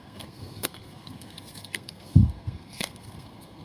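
A small knife paring and scraping at the cut trunk of a sligi bonsai, giving a few faint short clicks and scrapes, with one louder low thump about two and a half seconds in.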